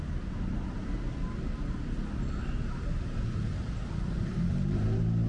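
City street traffic: a steady low rumble of passing motor vehicles, with one engine note growing louder near the end as a vehicle draws close.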